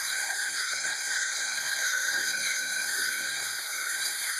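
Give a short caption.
LEGO Mindstorms NXT servo motors whining steadily as the geared robot drives along, the pitch wavering slightly.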